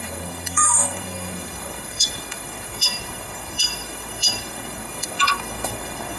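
Sony HDR-AS30V action camera beeping as its buttons are pressed to step through its menu. There is a longer beep about half a second in, then four short single beeps spaced evenly, then a quick double beep near the end.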